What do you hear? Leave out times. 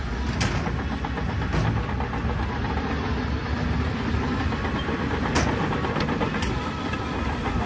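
Diesel engine of a heavy tracked bulldozer running steadily under load. Faint squealing tones drift up and down over the engine, and there are a couple of sharp metallic clanks later on.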